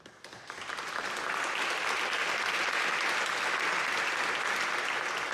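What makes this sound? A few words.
applause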